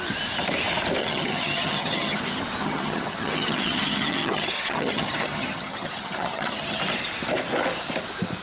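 Radio-controlled monster trucks racing over dirt, their motors whining and tyres scrabbling, with sharp knocks as they hit ramps and car bodies: the loudest about four and a half seconds in and again around seven and a half seconds in.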